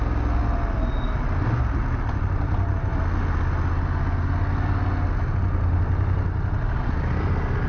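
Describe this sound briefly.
Motorcycle riding along a road, heard from the rider: a steady engine drone whose pitch rises and falls with speed, under constant wind and road noise.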